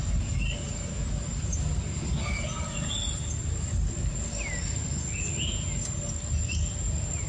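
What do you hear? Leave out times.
Pig-tailed macaque chewing and biting a corn cob, with a few sharp crunching clicks, over a steady low outdoor rumble. Faint scattered bird chirps and a steady high insect whine run behind it.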